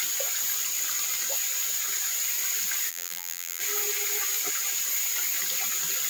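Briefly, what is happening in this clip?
Mountain stream flowing, an even rush of water, under a steady high-pitched insect drone. A low animal call with a steady tone sounds several times, off and on.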